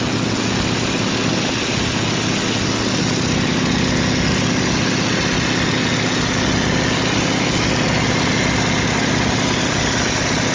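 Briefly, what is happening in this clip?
Boeing Stearman biplane's radial engine and propeller running steadily at takeoff and climb power, heard from the open cockpit with loud wind rush over the microphone.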